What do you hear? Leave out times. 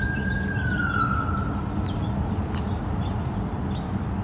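An emergency vehicle's siren holds one steady tone.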